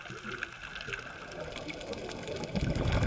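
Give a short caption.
Scuba divers' regulator breathing heard underwater.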